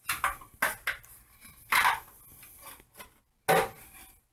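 Hard plastic clicks and knocks as a white plastic marine toilet paper holder is handled and a roll is fitted into it: about five sharp knocks with faint rustling between, the loudest about two seconds in and again near the end.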